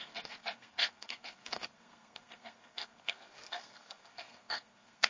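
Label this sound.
dog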